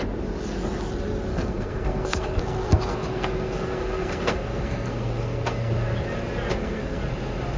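Steady low hum of a hall's room tone with a few scattered clicks, and one sharp tap about three seconds in.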